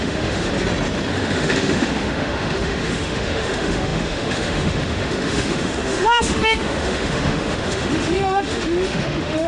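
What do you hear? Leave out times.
Freight cars of a manifest train rolling past steadily on the rails.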